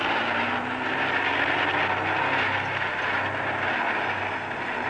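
Road traffic: cars driving past in a steady wash of engine and tyre noise that swells gently as they go by.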